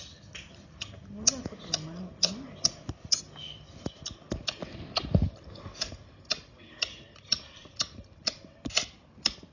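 Loud open-mouthed chewing close by: a steady run of sharp smacks, about two or three a second. A brief low voice sound comes about one and a half seconds in, and a dull thump a little past halfway.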